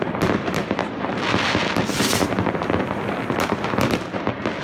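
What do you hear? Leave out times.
Fireworks and firecrackers going off all over a town at once: a dense, unbroken mix of bangs and reports over a constant background of distant popping and crackling.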